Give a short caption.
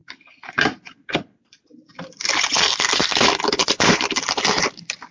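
Hockey trading cards and their packaging being handled: a few light clicks and taps.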